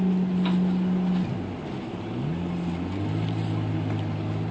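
Dodge Durango R/T's 5.7-litre Hemi V8 running under load while towing a boat trailer up a steep ramp. The steady engine note dips about a second in, then climbs again and settles.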